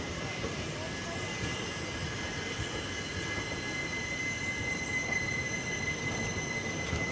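Indian Railways passenger coaches rolling past close by: a continuous rumble of wheels on rail. A steady high-pitched wheel squeal rings over it and grows stronger near the end.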